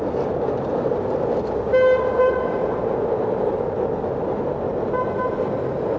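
A vehicle horn tooting twice in quick succession about two seconds in, then once more, fainter, near the end, over the steady rush of wind and road noise from a moving bicycle.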